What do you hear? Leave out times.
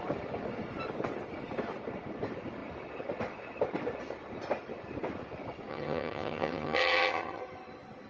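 Tezgam Express passenger coaches running, heard from an open coach doorway: a steady rumble with the wheels clicking over rail joints.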